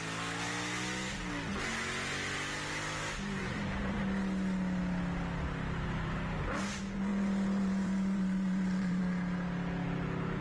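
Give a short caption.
Ford Mustang GT's 5.0 Coyote V8 with long-tube headers, high-flow cats, an H-pipe and a Corsa axle-back, very loud from inside the cabin, its pitch climbing and dropping repeatedly as the car accelerates.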